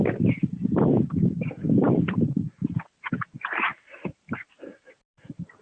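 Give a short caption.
A person breathing hard under exertion during push-ups and sit-ups.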